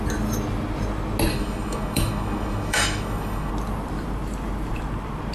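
Metal forks clinking against plates three times, the last clink the loudest, over a steady low room hum.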